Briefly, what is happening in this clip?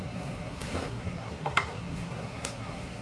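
Close-miked eating sounds: chewing and mouth clicks, with chopsticks and a spoon tapping and scraping against a glass bowl and a ceramic plate.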